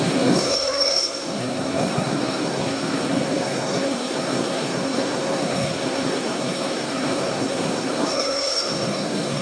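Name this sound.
texture sprayer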